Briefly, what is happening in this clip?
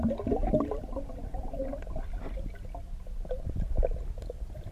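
Muffled underwater sound through a camera's waterproof housing: a steady low rumble of moving water.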